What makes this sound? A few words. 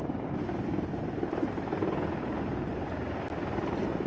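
tiltrotor aircraft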